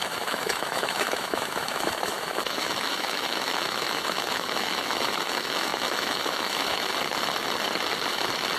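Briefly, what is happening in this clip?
Steady rain pattering on a tarp overhead: a dense hiss of drops with frequent single, sharper drop hits.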